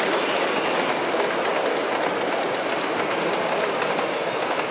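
O gauge (7mm scale) model steam locomotive and coaches running across a layout's girder bridge: a steady running noise of wheels on the track.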